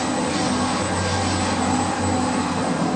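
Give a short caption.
Lift car travelling in its shaft, heard from on top of the car: a steady mechanical hum with the rush of the car running along its guide rails and a few clicks and knocks.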